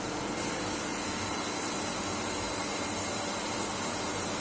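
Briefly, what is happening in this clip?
CNC wire-cut EDM machine running.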